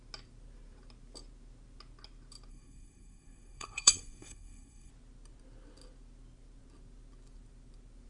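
Light metallic clicks and taps of small lock pins being tipped out of a Mul-T-Lock pin-in-pin core and sorted with tweezers on a metal pin tray, with one sharper click about four seconds in.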